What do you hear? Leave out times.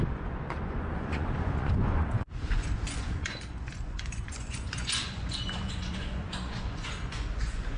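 A car passing on the road.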